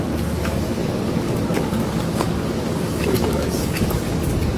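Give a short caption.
Jet engines of a U.S. Air Force C-17 Globemaster III, four turbofans, running as the aircraft taxis: a steady low rumble with a hum.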